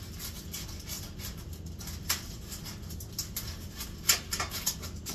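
A knife cutting an onion on a plate: a run of irregular light clicks and taps, with a few sharper knocks in the second half.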